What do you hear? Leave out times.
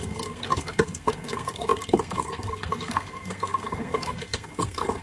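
Metal spoon stirring thick blended fruit juice in a mesh strainer: pulpy liquid sloshing and dripping through, with many small irregular clicks of the spoon, over a faint steady hum.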